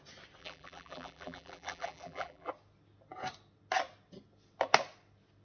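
Kitchen knife sawing through a seeded-bread sandwich on a plastic cutting board: a quick run of short cutting strokes, then a few louder knocks of the knife on the board, the loudest about four and a half seconds in.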